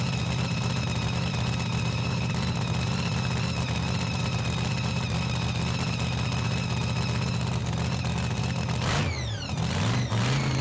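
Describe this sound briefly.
Supercharged 526-cubic-inch Hemi V8 of a Pro Mod drag car running.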